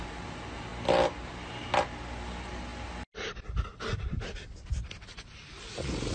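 Pedestal electric fan running with a steady hum while a dog makes two short vocal sounds into it, about a second and two seconds in. After a cut, a dog sniffs and snuffles with its nose in a hole in grassy dirt, with quick short scratchy sounds.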